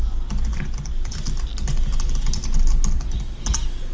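Computer keyboard typing: a quick, irregular run of key clicks as a terminal command is entered.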